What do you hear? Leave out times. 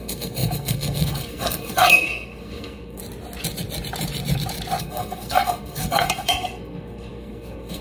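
Kitchen knife cutting the kernels off a roasted corn cob onto a ceramic plate: irregular scraping strokes down the cob, with sharp knocks and clinks of the blade against the plate.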